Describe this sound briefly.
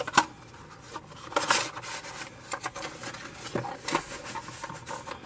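Hands peeling a tape seal off a small cardboard retail box and opening it, with crinkling, scraping and rustling of cardboard and paper and scattered sharp clicks.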